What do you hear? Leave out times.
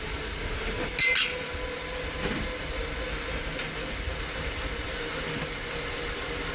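Motorised rail cart picking up speed.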